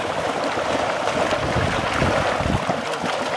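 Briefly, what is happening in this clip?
Many fish thrashing and splashing in shallow water inside the pocket of a drag net as it is hauled in.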